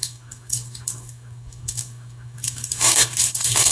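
Packaging of a circular knitting needle being handled: a few light clicks, then louder crinkling and rustling from a little under three seconds in.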